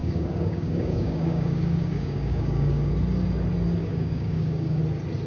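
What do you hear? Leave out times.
A low, steady engine rumble of a motor vehicle, its pitch shifting slightly, with a faint steady high whine above it.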